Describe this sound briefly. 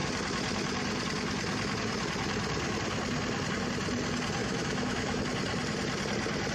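A diesel engine working in the background.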